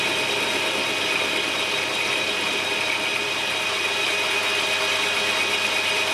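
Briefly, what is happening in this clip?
Metal lathe running steadily as a fluted cutter in the chuck cuts into a steel block clamped in the tool post: a constant machine hum with a steady high whine.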